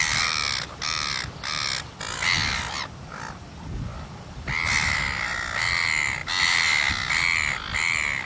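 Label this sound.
seabird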